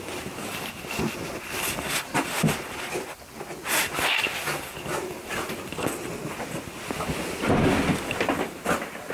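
Footsteps and handling noise in a cramped wooden-floored entryway: irregular knocks and rustles, the loudest knock about seven and a half seconds in.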